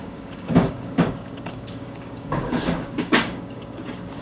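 Short knocks and clunks of kitchen things being handled: two about a second in, then a small cluster around three seconds in.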